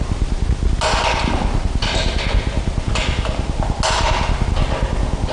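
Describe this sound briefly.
Click-type torque wrench clicking as the front timing cover bolts reach their set torque of 18 ft-lb.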